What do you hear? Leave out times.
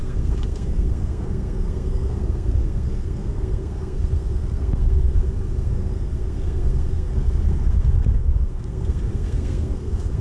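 Cabin running noise of a Seibu 001 series Laview limited-express train at speed: a steady low rumble of wheels on rail under a constant hum.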